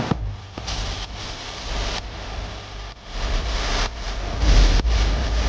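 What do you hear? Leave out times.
Wind rumbling and buffeting on the microphone in uneven gusts.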